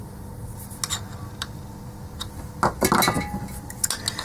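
A few sharp metallic clinks, with a short scraping cluster about three seconds in, as a screwdriver and needle-nose pliers pick at the metal E27 screw base of an opened LED bulb.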